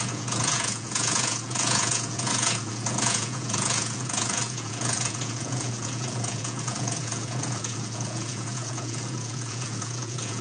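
Atlas horizontal milling machine cutting a slot in a stainless steel piston valve with a slotting cutter. There is a steady motor hum, and the cut pulses about one and a half times a second. About halfway through, the pulsing dies away, leaving the mill running more evenly.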